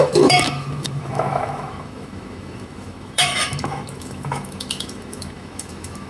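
Steel spoon clinking and scraping against a stainless steel bowl and a clay bowl as thick curd is spooned onto dry flour: a few clinks at the start, one sharper clink about three and a half seconds in, and soft scraping and light ticks between.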